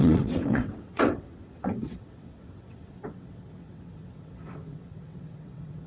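A door being opened with a brief rush of scraping noise, then a sharp click and a second, smaller click as a light is switched off. After that only a faint, steady low hum is left.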